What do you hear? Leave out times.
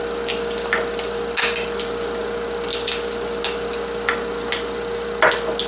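Irregular small clicks and light plastic knocks of AA batteries being fitted into a plastic receiver battery holder, over a steady faint hum.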